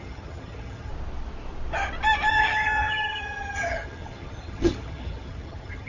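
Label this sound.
rooster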